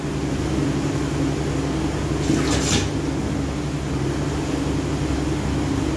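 Two quick scrapes from setting floor tiles in mortar, about two and a half seconds in, over a steady low mechanical hum.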